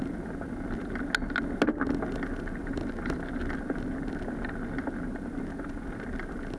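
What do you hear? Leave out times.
Bicycle tyres rolling over a gravel path, a steady muffled rumble, with frequent sharp clicks and knocks as the bike jolts over bumps.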